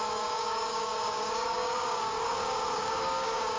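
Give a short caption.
Brushless motors of a small racing quadcopter (DYS BE1806 2300kv with HQ 4045 bullnose propellers) whining loudly, the pitch dipping and climbing several times as the throttle changes, picked up by the quad's own onboard camera.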